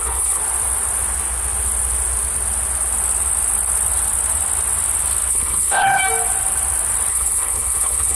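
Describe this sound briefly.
Crickets chirping in a steady high-pitched drone over a low rumble as a GM class 65 diesel-electric locomotive approaches.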